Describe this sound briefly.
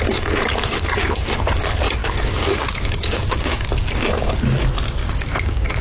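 Close-miked crunching and chewing of mozzarella corn dogs with a crisp, crumb-coated crust, two people biting and chewing at once in dense, irregular crackles.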